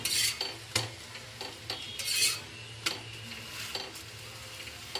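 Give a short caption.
Metal spatula scraping and knocking against an iron tawa as a paratha is turned and lifted off the pan, several irregular scrapes over a steady low hum.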